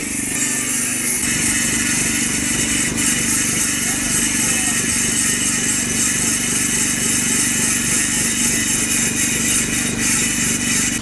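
Electric angle grinder grinding the carved letters of an inscription off a polished granite slab, a steady high whine and hiss, over the steady running of a portable petrol generator that powers it.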